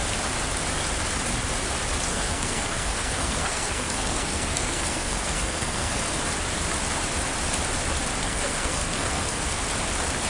Sound effects > Natural elements and explosions
020525 2240 ermesinde chuva telefone 02
Friday, May 2nd Around 10:40 pm In Ermesinde Rain (fx-n) Cell phone microphone Recorded outdoors, close to the sound source 020525_2240_ermesinde_rain_telephone_02
field-recording, nature, rain